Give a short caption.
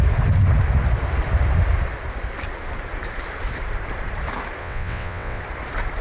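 Wind buffeting the microphone over the steady rush of a shallow river running over stones.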